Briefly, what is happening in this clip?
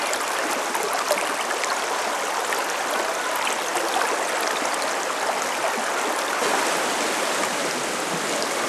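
Shallow river running steadily over stones and pebbles.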